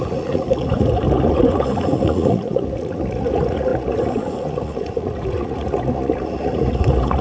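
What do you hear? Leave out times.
Underwater sound heard through a camera housing: a muffled rumble with gurgling surges as the scuba divers breathe out bubbles through their regulators.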